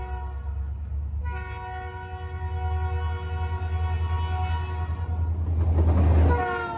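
Locomotive multi-chime air horn sounding as a train approaches, over a low rumble. A short blast ends about half a second in, then a long blast is held. Near the end the train passes close: the noise peaks and the horn chord drops in pitch as it goes by.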